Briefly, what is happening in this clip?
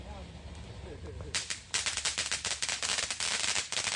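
Ground fountain fireworks hissing and crackling as they spray sparks.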